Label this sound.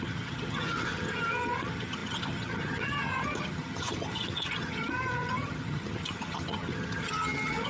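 kitten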